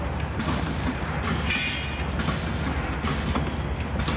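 Automatic vertical liquid sachet packing machine running: a steady mechanical hum with a knock about once a second as it cycles through each pouch, and a short squeak just under two seconds in.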